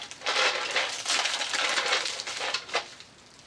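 Plastic packaging rustling and crinkling as an item is handled and unwrapped in a cardboard box, in a run of short noisy bursts that dies down about three seconds in.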